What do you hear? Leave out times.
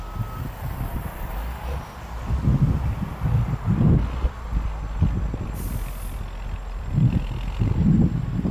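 Caterpillar motor graders' diesel engines running while they push and spread dirt.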